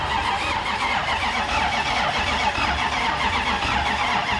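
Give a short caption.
Starter motor cranking a Toyota 1UZ-FE V8 that turns over steadily without firing, because the fuel pump and ECU are disconnected.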